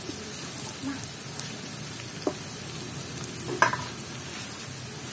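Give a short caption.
Chopped garlic frying in oil in an aluminium wok: a steady sizzle with scattered sharp ticks.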